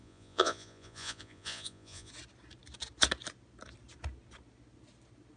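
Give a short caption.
Hands handling a plastic no-spill paint cup.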